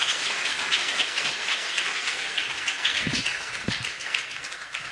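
Audience applauding, a dense patter of clapping that fades out near the end.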